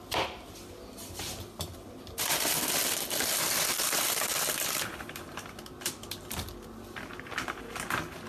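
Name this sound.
knife chopping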